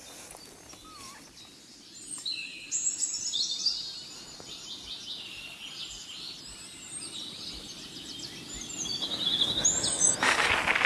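Birds chirping and calling over a steady outdoor background hiss, many short high chirps and whistles overlapping. Near the end a rush of noise builds and grows louder.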